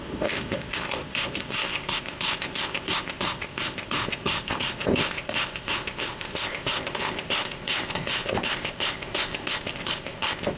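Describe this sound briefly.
Fingers patting and tamping potting soil in a plastic seed tray.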